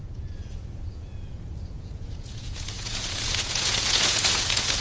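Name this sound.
leaves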